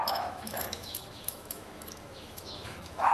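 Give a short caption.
Four short voice-like sounds.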